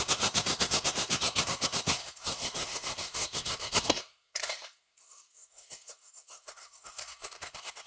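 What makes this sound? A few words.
scraping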